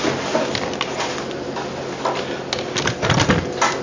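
Camera handling noise: scattered light clicks and taps, with a short cluster of knocks and a low thud about three seconds in.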